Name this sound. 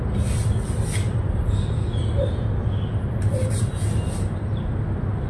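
bird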